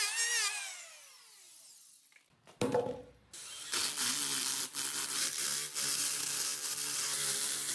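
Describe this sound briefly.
Electric hand planer shaving the cut end grain of a tree stump in repeated passes; its motor whine drops and recovers with every stroke as the blades bite. After a short pause, a spinning abrasive disc on a power tool runs steadily against the bark of a log.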